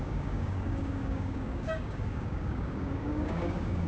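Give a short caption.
School bus's straight-piped diesel engine running at freeway cruising speed, heard from inside the bus along with road noise.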